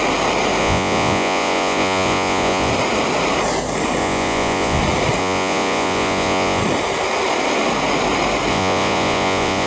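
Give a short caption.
Jeweller's torch flame blowing with a steady rushing roar while it heats gold chain links red-hot to solder their joints.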